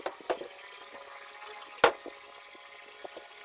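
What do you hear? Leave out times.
Sandpaper rubbed by hand around the clutch-side oil-seal bore of a Yamaha 125ZR's aluminium crankcase, cleaning the bore so the seal goes in easily.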